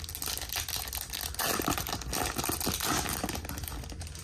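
Topps baseball card pack wrapper being torn open and crinkled in the hands, a run of crackly rips with the loudest in the middle, fading out near the end.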